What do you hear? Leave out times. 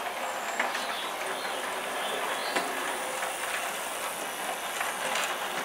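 Bachmann 64xx pannier tank model locomotive and coach in OO gauge running past on the layout: a steady rolling noise of small wheels on model track, with scattered faint clicks.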